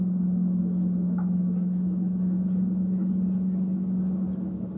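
Boat motor running steadily at an even low pitch.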